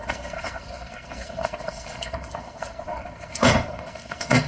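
Chicken broth simmering quietly in a steel wok with faint crackling, then two sharp knocks on the wok about a second apart near the end, as the wooden spatula and the wok are handled.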